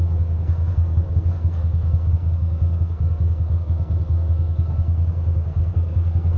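A 2006 Ducati Monster 620's air-cooled L-twin idles steadily with an even, rapid low pulse and does not stall. It is running on a newly fitted camshaft position sensor, which the owner hopes has cured its habit of shutting off.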